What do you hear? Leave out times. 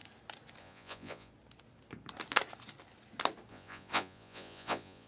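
Trading cards and clear plastic card holders being handled.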